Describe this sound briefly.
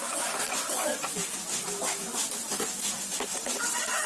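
Light clicks and knocks of the blue plastic blower housing and white plastic impeller being handled and fitted onto the motor shaft.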